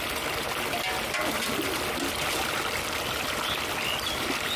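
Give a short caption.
Water running and trickling steadily over a muddy bank into a shallow stream.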